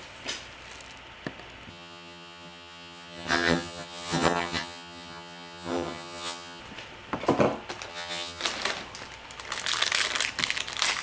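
Clear plastic shrink wrap being peeled off a sealed trading-card box and crumpled: irregular crinkling crackles that come thick and fast near the end.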